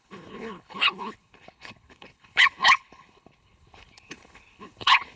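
Puppy barking in short, high-pitched yaps: two quick barks about two and a half seconds in, then three more near the end.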